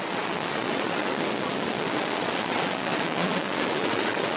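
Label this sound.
stream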